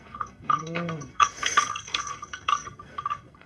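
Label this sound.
cow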